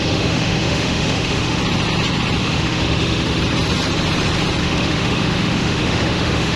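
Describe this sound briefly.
Engine-driven rice threshing machine running steadily while sheaves of rice are fed into its drum.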